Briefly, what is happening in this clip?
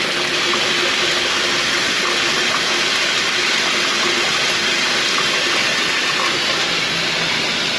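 Kitchen sink faucet running steadily, water pouring into the sink basin.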